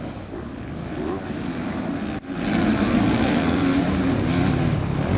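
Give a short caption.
Motocross bikes racing past, their engines revving up and down as the riders work the throttle through the gears.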